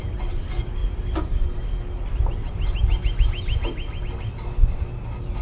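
A bird's rapid trill: a run of about fifteen short, high, evenly spaced notes, roughly nine a second, lasting about a second and a half, starting about two seconds in. Under it is a steady low rumble and a few faint taps.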